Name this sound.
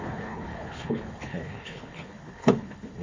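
passing vehicle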